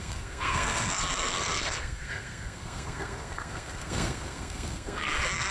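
Spinning surf reel whirring in two bursts of a second or so, one about a second in and another near the end, while a hooked fish is being played in on the line.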